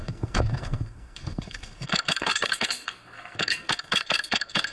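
Footsteps over rubble for about the first two seconds, then rapid bursts of airsoft gunfire: sharp clicking shots, many to the second, in two clusters.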